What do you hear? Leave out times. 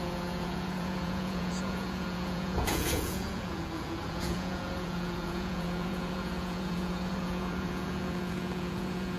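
Volvo garbage truck's diesel engine held at raised revs, a steady hum, driving the Mazzocchia rear-loader's hydraulic packer as it compacts cardboard.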